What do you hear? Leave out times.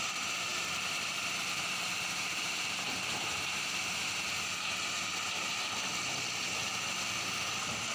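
Ashok Leyland tipper truck's diesel engine running steadily while the hydraulic hoist tips the loaded body, with a few sharp knocks.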